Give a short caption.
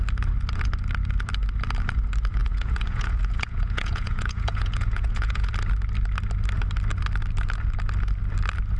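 Harley-Davidson V-twin motorcycle engine running steadily at highway cruising speed, heard through a bike-mounted action camera, with a steady hiss of wind and tyres on the rain-soaked road.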